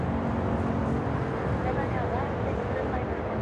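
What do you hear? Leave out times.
Jet airliner engines running at climb power as twin-engine airliners depart, a steady rumbling roar.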